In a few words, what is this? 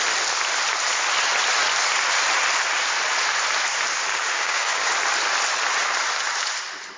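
crowd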